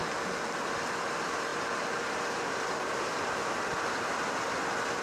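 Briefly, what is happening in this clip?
Steady road and wind noise from a vehicle moving along a paved road, with a faint steady hum under it.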